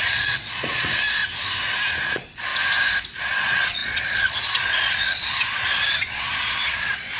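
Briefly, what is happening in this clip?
Baby cockatiel chick begging for food while being hand-fed: a continuous raspy, wheezy chatter with a few brief breaks.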